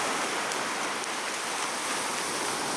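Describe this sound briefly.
Sea waves washing onto a beach, swelling and falling back in slow surges, with some wind.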